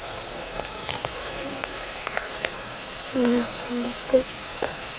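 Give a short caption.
Dense insect chorus, a steady high-pitched buzz.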